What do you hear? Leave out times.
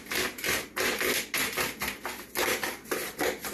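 Sauced chicken wings being tossed in a container.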